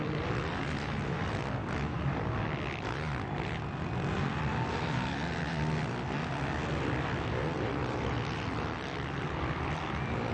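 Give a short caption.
Motocross dirt bike engines running and revving on the track over steady background noise.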